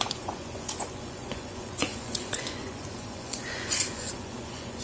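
A baby handling and mouthing a squeeze pouch of fruit-and-vegetable puree: faint scattered clicks and crinkles of the pouch, with small squishing mouth sounds and a brief louder cluster about four seconds in.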